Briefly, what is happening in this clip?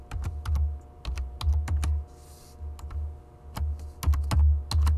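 Typing on a computer keyboard: irregular clicking keystrokes in short runs with brief pauses, each with a dull thud.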